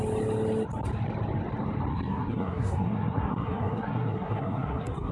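Toyota Soarer with a single-turbo swap driving on the road, heard inside the cabin: steady engine drone with road noise. A steady engine note in the first second breaks off abruptly, leaving the drone and road noise.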